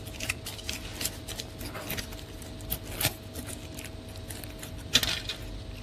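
Thin kitchen foil crinkling quietly in short, irregular crackles as a small strip is twisted between the fingers into a thin strand, with a sharper crackle about five seconds in. The crackling thins out near the end.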